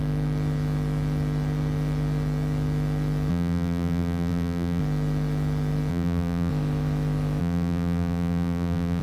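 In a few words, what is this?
mains hum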